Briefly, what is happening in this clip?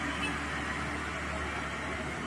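Diesel engine of a medium box truck pulling under load as it passes close by on an uphill road.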